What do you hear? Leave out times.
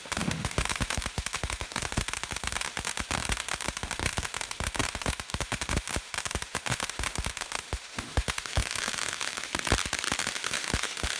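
Ground fountain firework spraying sparks with a dense, unbroken crackling over a steady hiss.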